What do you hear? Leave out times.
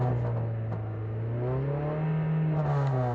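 Front-wheel-drive ice-racing car's engine, heard from inside the car.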